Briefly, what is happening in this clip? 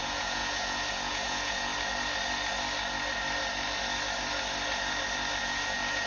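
Small electric power-tool motor running at a steady speed.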